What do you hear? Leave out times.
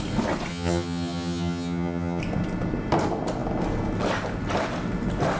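Bathroom sink tap running steadily while socks and a t-shirt are hand-washed under it, with splashes now and then as the wet cloth is scrubbed and squeezed.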